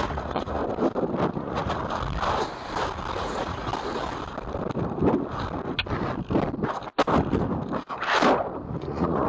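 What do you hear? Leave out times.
High-power dual-deploy rocket heard from its onboard camera.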